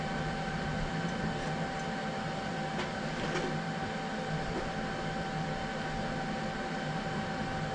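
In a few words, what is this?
welder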